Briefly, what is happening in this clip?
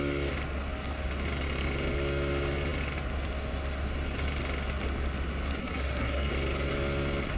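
Lambretta scooter's two-stroke engine running at road speed, under heavy wind noise on the handlebar microphone.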